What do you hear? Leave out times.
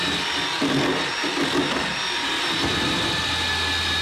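Chainsaw running steadily with a high motor whine, its load rising and falling as it cuts into the wooden core of a boat transom.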